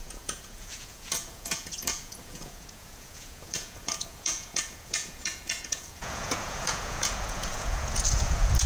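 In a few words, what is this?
footsteps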